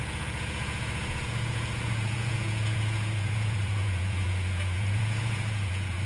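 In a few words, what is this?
truck engine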